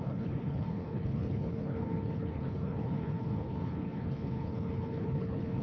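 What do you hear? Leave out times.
Airliner cabin noise on approach: a steady roar of jet engines and airflow with a steady engine whine running through it. A few faint clicks.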